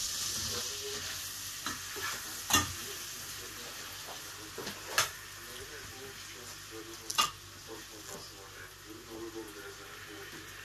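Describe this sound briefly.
Chicken gizzards and onion frying in a stainless steel pot: a steady sizzle that slowly grows fainter, broken by a few sharp clicks.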